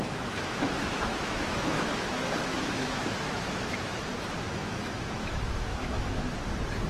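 Steady hiss of heavy rain, with a low rumble building near the end.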